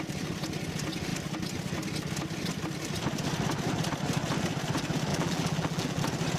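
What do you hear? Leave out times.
Vintage Japanese stationary farm engines (hatsudōki) of the late 1930s to early 1940s running steadily, with a regular beat, the sound changing abruptly a few times.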